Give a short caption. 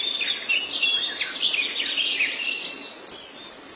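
Birds chirping and twittering.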